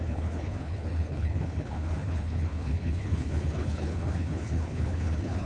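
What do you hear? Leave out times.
Freight train's tank cars and covered hoppers rolling past at speed: a steady low rumble of steel wheels on rail with a clickety-clack of wheels over the rail joints.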